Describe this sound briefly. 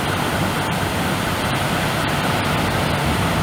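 Deep, steady brown noise: an unbroken, muffled rush with most of its weight in the bass and no distinct waves or other events.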